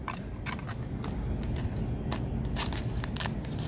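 Trading cards being handled: a string of light, irregular clicks and crinkles of cards and plastic card sleeves over a faint low hum.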